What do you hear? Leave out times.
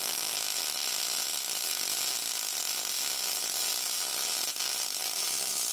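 Electric arc welding: the arc's steady, unbroken crackling hiss as a weld bead is run.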